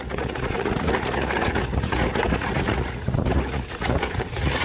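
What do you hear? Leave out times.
ProPain Ekano 2 CF mountain bike riding down a rocky trail: tyres, chain and frame clatter in rapid, irregular knocks and rattles over a steady rushing noise.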